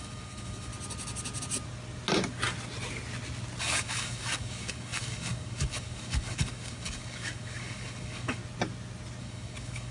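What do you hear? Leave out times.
Graphite pencil scratching and shading on drawing paper, faint and uneven.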